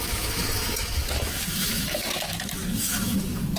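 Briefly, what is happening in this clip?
MSR Reactor gas canister stove hissing.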